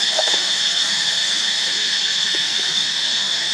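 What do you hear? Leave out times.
Continuous insect chorus, a steady high-pitched drone that doesn't let up, with a few faint ticks.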